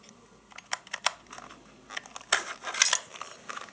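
Handling noise from a vintage plastic hand mixer being turned over in the hands: scattered clicks, taps and rustles, with a cluster of louder clicks a little past halfway. The motor is not running.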